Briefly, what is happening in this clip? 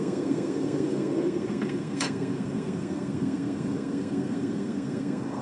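Propane-fired backyard foundry furnace running.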